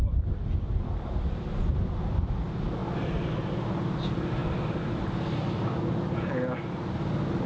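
Wind buffeting an outdoor microphone: a heavy low rumble that eases after about three seconds into a steadier rumble.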